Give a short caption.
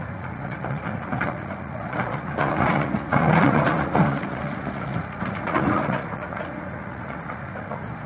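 Komatsu hydraulic excavator engine running steadily while its bucket breaks and scrapes concrete foundation slabs.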